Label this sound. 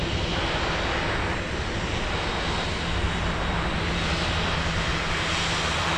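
aircraft engine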